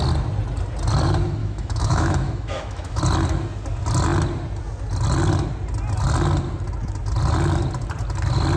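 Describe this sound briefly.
Hot-rod engine on a dirt track: a steady drone that climbs slowly in pitch.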